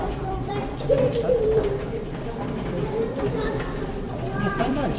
sounddocumentary from the tour inside the Caves